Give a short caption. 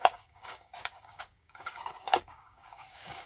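Cardboard housing of a Google AIY Voice Kit being folded shut by hand: the flaps rustle and scrape against each other, with a few sharp taps and clicks.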